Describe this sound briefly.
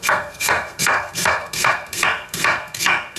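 Chef's knife chopping peeled potatoes on a wooden cutting board.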